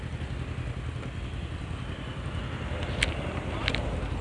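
Steady low rumble of a motor vehicle's engine and road noise, with a few short sharp clicks about three and three and a half seconds in.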